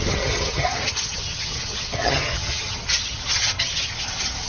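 Water hissing from a garden hose spray nozzle and spattering down onto a person's head and body, with a few sharper splashes.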